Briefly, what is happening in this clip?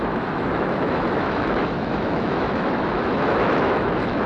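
Wind buffeting a helmet-mounted action camera's microphone on a fast downhill mountain bike ride.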